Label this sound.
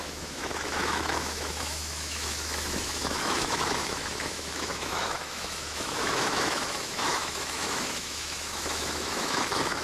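skis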